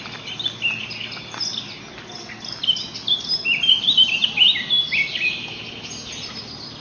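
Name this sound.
bird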